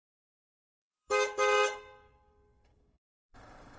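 A vehicle horn honking twice: two short blasts in quick succession about one and a half seconds in, the second a little longer, with a ringing tail that fades away.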